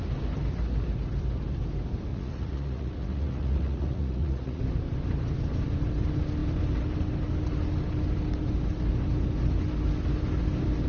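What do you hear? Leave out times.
Low steady rumble inside a car's cabin in slow traffic.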